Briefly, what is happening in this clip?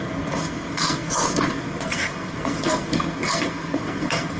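Metal spoon scraping and clinking against a metal kadai in irregular strokes, stirring dry spice powders (coriander and red chilli) as they dry-roast on a low flame.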